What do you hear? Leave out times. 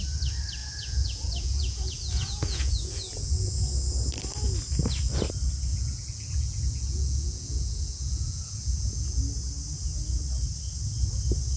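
Outdoor insect chorus: a steady high hiss of crickets over a low rumble.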